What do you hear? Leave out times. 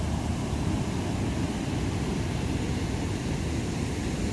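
Fast-flowing river water rushing through a rocky gorge: a steady, even rush with no change, plus a short click just after it begins.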